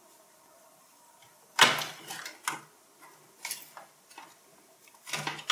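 Plastic CPU cooler air duct in a small form factor desktop PC being unclipped and lifted out by hand. A scraping rustle about one and a half seconds in, a few light clicks, then more scraping and clicks near the end as it comes free of the case.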